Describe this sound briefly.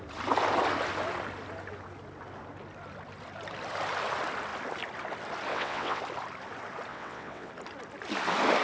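Small waves breaking and washing ashore.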